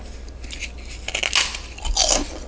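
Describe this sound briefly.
A person biting and chewing crispy fried prawn crackers: clusters of sharp crunches with quieter chewing between them.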